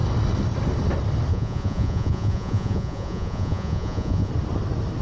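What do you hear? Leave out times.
Motor ship's diesel engine running with a steady low hum, heard from on deck, with wind on the microphone.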